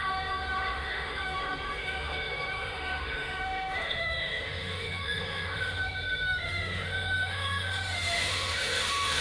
迪化街一段307巷, Taipei City - temple festivals
Traditional temple festivals, “Din Tao”ßLeader of the parade